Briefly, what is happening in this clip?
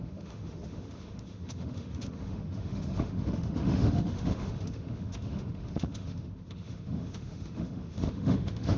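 Vehicle driving along a rough mountain road: a steady low rumble of engine and tyres, with many knocks and rattles as it jolts over the surface.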